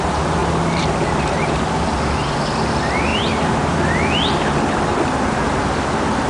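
Wild birds calling over a steady outdoor hiss: several short whistled notes that sweep upward, the clearest two about three and four seconds in.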